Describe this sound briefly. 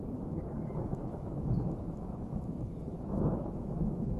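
Rolling thunder from a nearby thunderstorm.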